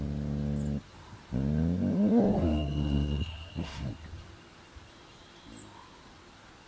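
Lion growling twice: a steady low growl of about a second, then after a short break a longer one that wavers in pitch. A few faint bird chirps follow in the quiet.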